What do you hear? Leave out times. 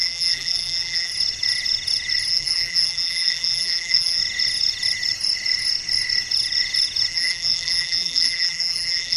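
Night chorus of crickets and other insects.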